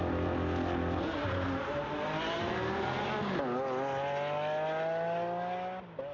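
Lamborghini Aventador's V12 accelerating hard, the engine note climbing in pitch with a gear change about three and a half seconds in and another near the end, after which it fades as the car pulls away.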